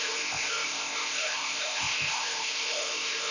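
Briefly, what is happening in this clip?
Angle grinder with a wire wheel running steadily under load, with a constant motor whine, scouring old undercoating and rust off the steel floor pan and tunnel of a 1961 VW Beetle chassis.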